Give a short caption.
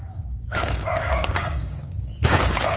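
Rustling and crackling of dry banana leaves and undergrowth as someone moves through and handles the plants, in short sharp bursts.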